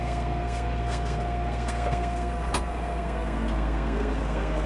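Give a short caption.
The Landini Blizzard 65's Perkins 4.0 L four-cylinder diesel running steadily while the tractor works a fixed-tine harrow, heard from inside the cab. It is a deep, even drone with a whine that shifts slightly in pitch, and a few rattles and knocks.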